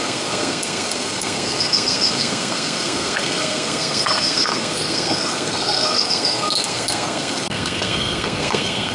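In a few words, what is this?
bird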